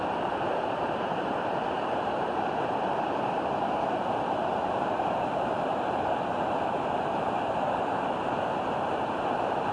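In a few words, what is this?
river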